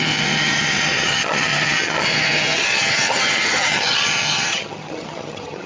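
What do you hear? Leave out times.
Small cordless electric pet trimmer buzzing steadily as it clips the fur between a dog's paw pads, a fairly quiet motor hum.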